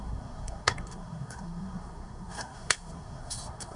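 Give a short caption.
A sheet of paper being folded in half by hand on a cutting mat: soft rubbing and sliding as the fingers smooth and crease the fold, with a few sharp little ticks.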